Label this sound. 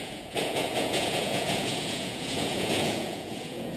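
airsoft gun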